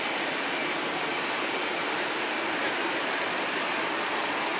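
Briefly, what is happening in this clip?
An LIRR M-9 electric multiple-unit train with AC propulsion pulls in and brakes to a stop. Motor tones fall in pitch as it slows, over a steady high whine that grows louder.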